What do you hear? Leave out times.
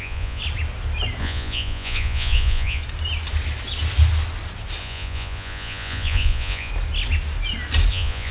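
Small birds chirping in many short calls over a low, uneven rumble.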